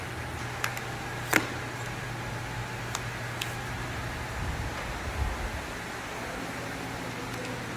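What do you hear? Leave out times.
A rubber bumper plate sliding onto a steel barbell sleeve and a collar being fitted.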